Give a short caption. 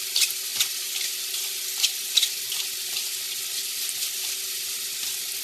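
Mixed vegetables sizzling in oil in a frying pan: a steady hiss with scattered small pops and crackles, over a faint steady hum.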